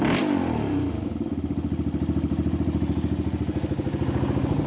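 Engine of a 1985 Honda ATC 350X, a single-cylinder four-stroke, running on its first start after being rebuilt. It blips briefly at the start, then settles into a steady, evenly pulsing idle, which the owner calls purring like a kitten.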